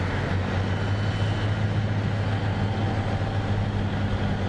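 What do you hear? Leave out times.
Heavy diesel machinery running steadily with a constant low engine drone, as a grab loader unloads logs from a timber lorry.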